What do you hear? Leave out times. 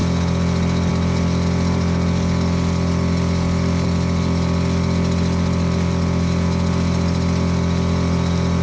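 Small outboard motor on a Sportspal canoe running at a steady cruising speed, its pitch and loudness unchanging.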